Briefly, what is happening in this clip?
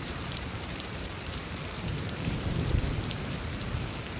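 Heavy, steady rain.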